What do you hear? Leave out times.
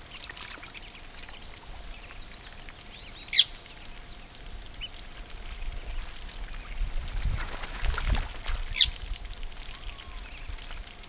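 Waterbirds calling at a lagoon.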